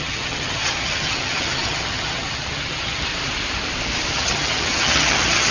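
Sea surf washing and breaking against the boulders of a rock breakwater, a steady rushing noise, with wind rumbling on the microphone.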